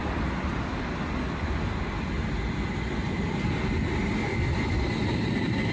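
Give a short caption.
CAF Urbos 100 low-floor tram running past on the rails, its wheels rumbling and getting louder as it comes close.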